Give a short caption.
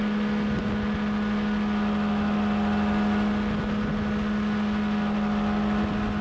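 Paramotor trike's engine and propeller during takeoff.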